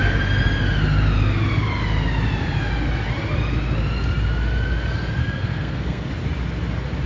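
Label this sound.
siren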